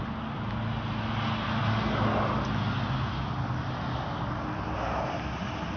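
Ford F-150 pickup's V8 engine idling with a steady low hum, growing louder partway through as the front of the truck is approached.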